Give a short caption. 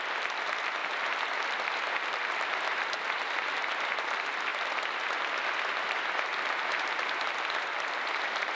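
A church congregation applauding steadily and without a break: the people's assent to the bishop's choice of the candidates for the priesthood.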